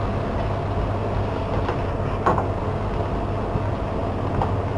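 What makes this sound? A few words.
spoon and pan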